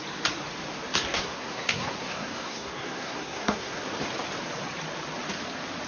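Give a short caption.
Stream water running and trickling among rocks, a steady rush, with a scattered handful of sharp knocks and clicks.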